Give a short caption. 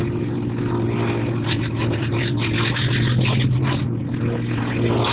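A steady low mechanical hum, with scattered brief scraping and rustling noises over it.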